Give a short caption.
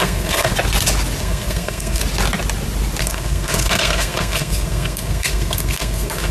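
Adhesive tape being peeled off its roll.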